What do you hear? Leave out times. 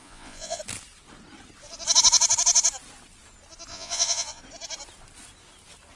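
Goats bleating in a series of calls, each with a wavering, quavering pitch.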